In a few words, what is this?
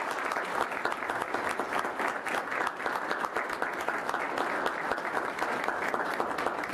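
applause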